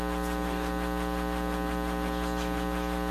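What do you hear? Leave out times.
Steady electrical mains hum: a constant stack of low buzzing tones that does not change.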